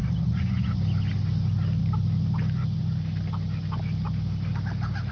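A bird's short scattered calls over a steady low hum.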